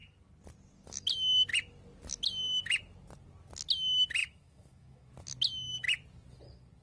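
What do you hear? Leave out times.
Caged ashy tailorbird calling over and over.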